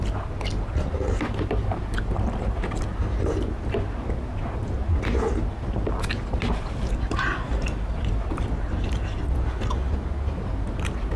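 Two people eating spicy laksa noodle soup close to the microphone: chewing, sipping and slurping broth from metal spoons, with scattered short clicks as the spoons knock against the dish.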